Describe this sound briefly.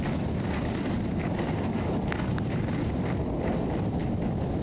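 Thunderstorm noise: a steady wash of rain and wind.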